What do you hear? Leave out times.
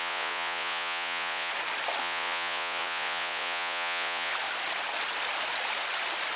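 Shallow creek rushing steadily over gravel riffles, a constant even water noise.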